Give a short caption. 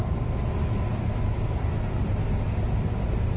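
Volvo B9TL double-decker bus running at cruising speed on an expressway, heard from inside the cabin: a steady engine drone and road rumble with a faint steady whine.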